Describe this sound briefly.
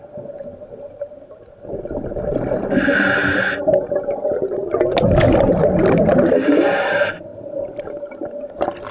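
Scuba diver breathing through a regulator in an OTS Guardian full-face mask.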